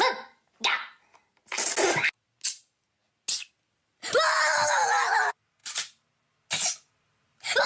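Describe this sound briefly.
A man coughs several times in short bursts.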